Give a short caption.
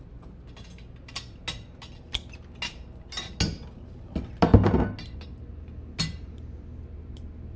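Metal pressure-washer wand pieces and bolts clinking and knocking as they are handled and taken apart. It is a run of sharp metallic clinks.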